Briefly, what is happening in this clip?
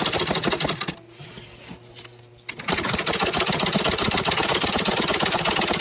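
Antique treadle sewing machine stitching fast, a dense, even run of needle strokes through fabric held in an embroidery hoop.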